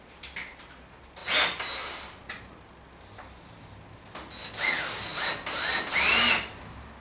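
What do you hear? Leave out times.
Cordless drill-driver driving long wood screws into thick timber, in short runs of the motor.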